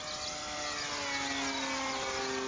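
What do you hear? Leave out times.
Radio-controlled Vanquish pattern plane in flight.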